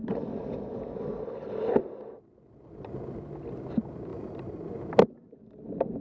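Steady low rumbling noise of a wet city street in the rain, with a few sharp clicks, dropping briefly almost quiet about two seconds in and again about five seconds in.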